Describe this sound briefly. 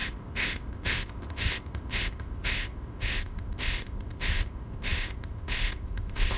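Wireless pen tattoo machine running in dot work mode.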